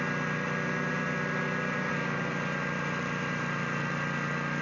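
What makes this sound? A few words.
lawn mower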